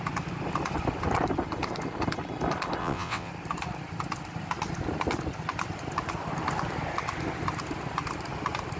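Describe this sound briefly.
A horse's hooves clip-clopping quickly and steadily on an asphalt road as it pulls a wooden cart at racing speed.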